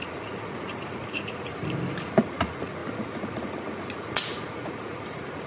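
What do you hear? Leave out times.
A rusted steel fuel sending unit being handled.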